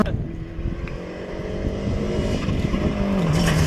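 A loud rally car engine cuts off suddenly just after the start. Then another rally car's engine is heard approaching, faint at first and growing steadily louder.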